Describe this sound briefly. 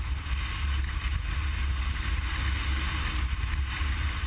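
Ford Explorer prerunner driving fast on a dirt road, heard from inside the cab: a steady heavy rumble of engine and drivetrain under an even hiss of tyres on dirt and wind.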